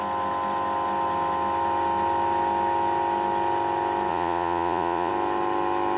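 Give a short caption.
QEG generator's drive motor and rotor spinning up as the variac is turned up.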